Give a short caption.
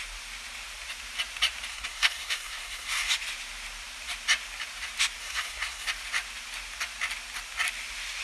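The extra-fine steel nib of a TWSBI ECO fountain pen scratching across paper in quick, short strokes as small Japanese characters are written, with brief pauses between strokes.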